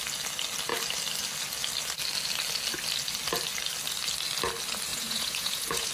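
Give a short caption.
Meat, garlic and ginger sizzling in hot oil in a black pan while a metal spatula stirs them, with a steady hiss and scattered sharp scrapes and clicks of the spatula against the pan.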